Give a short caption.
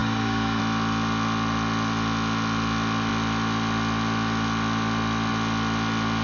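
Portable 4000 psi (300 bar) electric high-pressure air compressor running steadily with a constant humming drone while filling a scuba tank.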